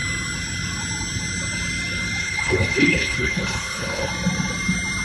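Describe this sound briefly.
Steady cabin noise of a Fokker 100 airliner in flight, heard from a window seat: a continuous rush of air and engine with a thin, constant high whine over a low hum.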